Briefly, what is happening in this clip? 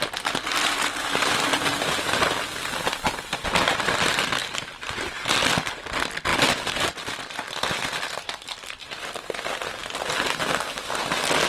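Scattered knocks and rustles as things are handled and set down on a wooden shelf.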